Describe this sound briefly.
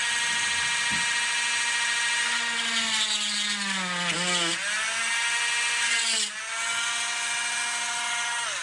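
Dremel rotary tool with a small drill bit running at a steady high whine while drilling a hole through plastic.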